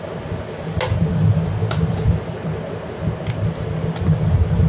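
Rolling pin rolling dough back and forth on a marble countertop, a low pulsing rumble. There are two sharp clicks, about a second in and again a second later.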